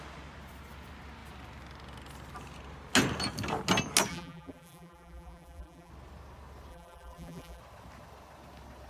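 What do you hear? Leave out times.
Hino truck's diesel engine idling as a steady low rumble.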